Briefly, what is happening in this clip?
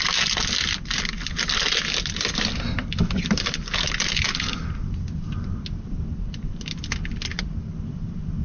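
A block of cheese being cut.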